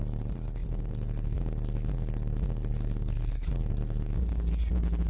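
Two Alpine Type-R 12-inch subwoofers in a sealed box playing a hip-hop track at high volume, heard from outside the car: mostly heavy, deep bass notes.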